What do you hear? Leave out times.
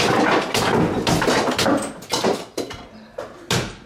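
Wooden ceiling lath and old plaster being prised off the joists with a long bar.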